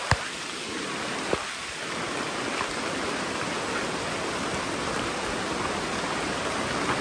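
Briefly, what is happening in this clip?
Steady rain falling on forest foliage, with scattered snaps and knocks of footsteps pushing through wet undergrowth.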